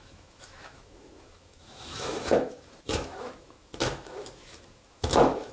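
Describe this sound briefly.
Kitchen knife cutting bell pepper and other vegetables on a plastic cutting mat.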